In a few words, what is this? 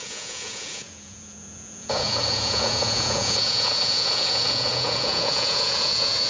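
model steam locomotive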